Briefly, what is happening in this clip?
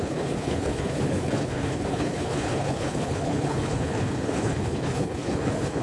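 Moving passenger train heard from inside a coach near the door: a loud, steady rumble of the wheels running on the rails.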